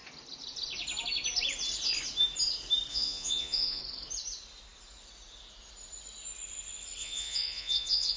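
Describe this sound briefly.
Small birds chirping in short, high repeated notes and quick trills, coming and going in bouts, fairly faint.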